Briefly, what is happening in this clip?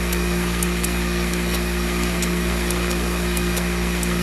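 Homemade all-electromagnet motor running, with reed-switched electromagnets and a spinning rotor of two U-tron coils. There is a steady low hum and a rapid, uneven ticking throughout.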